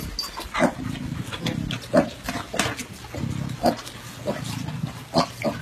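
Pig grunting in short low bursts about once a second as it feeds, mixed with sharp clicks and crunches of chewing.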